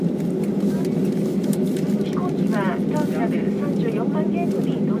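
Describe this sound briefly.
Airliner cabin noise while taxiing after landing: a steady low drone from the jet engines and cabin air system, with a constant hum in it. Faint voices are heard over it.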